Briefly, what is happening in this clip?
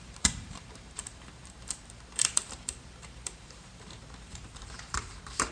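Scattered small clicks and scrapes of a screwdriver working a terminal screw on a plastic thermostat wall plate as a wire is fastened under it.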